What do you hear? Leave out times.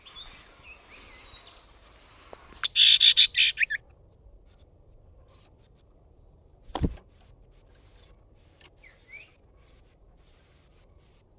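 Common iora calling.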